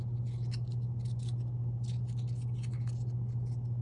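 Fingers handling and turning a tiny cardboard toy box, giving scattered light scratchy ticks and taps. Under them runs a steady low hum, the loudest sound throughout.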